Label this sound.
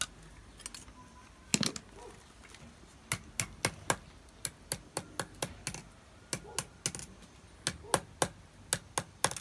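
metal tapping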